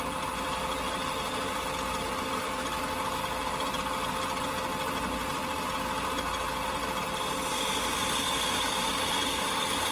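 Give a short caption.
Wood lathe running with a steady hum while a hand-held turning chisel cuts a spinning pine blank.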